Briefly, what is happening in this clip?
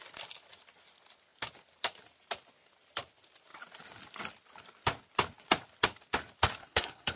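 Leafy rustling as palm fronds are handled, a few single sharp knocks.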